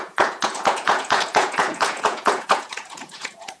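A small audience applauding, with individual hand claps standing out rather than blending into a wash; the clapping thins and dies away near the end.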